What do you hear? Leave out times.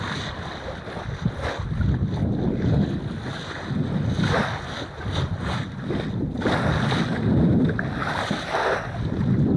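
Water rushing and splashing along a Gulfstar sailboat's hull as it sails through chop, coming in uneven surges, with wind buffeting the microphone.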